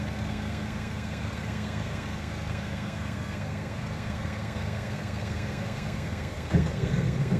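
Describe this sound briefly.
JCB backhoe loader's diesel engine running steadily.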